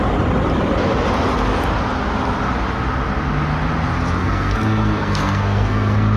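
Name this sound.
vehicle engine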